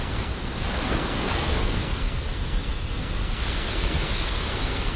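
Small waves breaking on a sandy shore, a steady wash of surf, with wind rumbling on the microphone.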